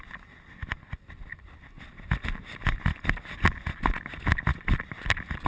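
Brisk footsteps and camera jostling as the handler hurries across grass behind a dog pulling on its lead, with wind buffeting the microphone. The thumps grow louder and faster about two seconds in, at roughly three a second.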